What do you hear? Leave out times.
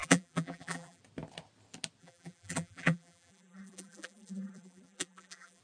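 LEGO plastic bricks clicking as pieces are pressed together by hand.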